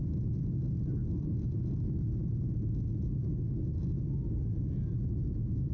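Inside the cabin of a Boeing 737-800 climbing out after takeoff: the steady, loud low rumble of its CFM56-7B jet engines and the airflow over the fuselage.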